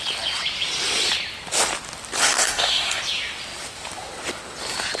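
Footsteps and rustling while a camping tarp is taken down and its stakes pulled, with a few light knocks, the sharpest about two and a half seconds in.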